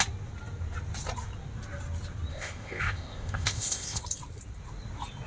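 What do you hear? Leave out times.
Straw burning in a clay stove, crackling with scattered sharp snaps over a low steady rumble.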